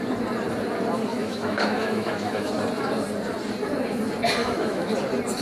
Teatr Polski, Szczecin, Poland
The beginning of a strange performance.